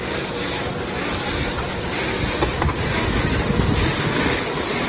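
Tractor-driven bale wrapper at work: the tractor engine runs steadily while the wrapper turns a haylage bale, with wind buffeting the microphone. The rumble grows a little louder about three to four seconds in.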